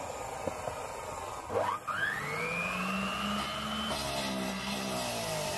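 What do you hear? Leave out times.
Power saw cutting wood.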